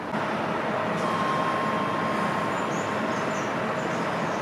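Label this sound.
train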